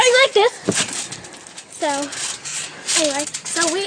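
Short wordless vocal sounds from a girl, with a single thump about a second in as she lands on the trampoline mat.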